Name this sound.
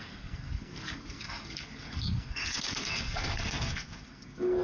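pigeon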